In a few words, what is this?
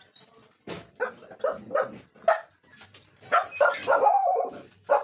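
animal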